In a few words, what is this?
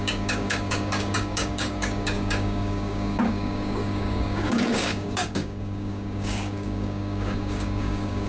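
metal tapping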